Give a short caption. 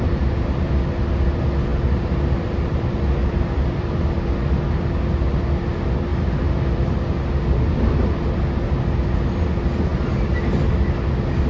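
Interior of an NSW TrainLink Oscar H set electric train under way: a steady low rumble of the running train with a constant hum throughout.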